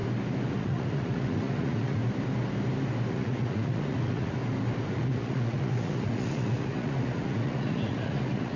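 A New York City subway train of R142 cars standing at the platform with its doors open, humming steadily. The hum is one even drone with a couple of low tones and does not change.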